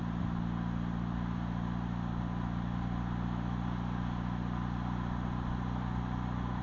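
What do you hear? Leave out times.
A car driving at a steady pace, heard from outside the body: a steady engine hum with tyre and wind noise.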